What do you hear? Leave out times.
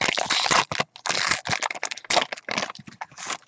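Crinkling of a trading-card pack wrapper and the cards inside being handled and shuffled.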